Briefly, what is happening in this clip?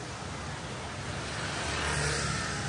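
Road traffic.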